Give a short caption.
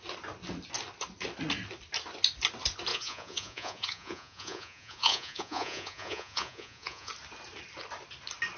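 A person eating close to the microphone: irregular chewing, biting and mouth clicks with small crunches of crisp food.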